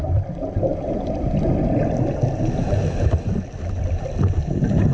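Underwater noise picked up through a camera's waterproof housing on a scuba dive: a continuous, low gurgling rush of bubbles and moving water.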